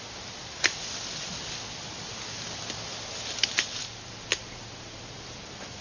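Leafy branches rustling as fallen brush is pulled and broken by hand, with sharp cracks of snapping wood: a loud one about half a second in and three more around three and a half to four and a half seconds in.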